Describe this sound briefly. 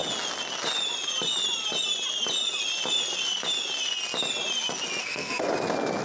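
Fireworks display: volleys of whistling fireworks, many whistles at once, each falling in pitch, over continuous crackling and popping from bursting shells. The whistles come in three or four bunches, and the crackling is densest in between.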